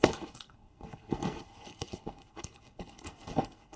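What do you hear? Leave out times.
Box cutter blade slitting clear packing tape and scraping along a cardboard box, with crinkling of the tape and cardboard in irregular short strokes.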